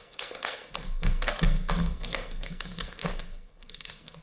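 Hands handling a plastic-wrapped laptop: a quick string of taps and knocks with crinkles of the plastic film as it is set down on a desk and touched.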